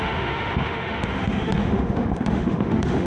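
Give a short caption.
Aerial fireworks shells bursting in quick succession, many sharp reports over a continuous crackle and rumble.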